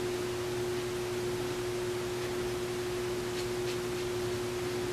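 A steady hum at one middling pitch over a faint even hiss, with two faint soft ticks about two-thirds of the way through.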